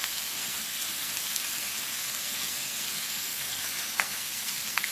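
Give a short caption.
Chicken pieces and onion sautéing in oil in a pan, a steady sizzle with scattered clicks of a utensil stirring against the pan.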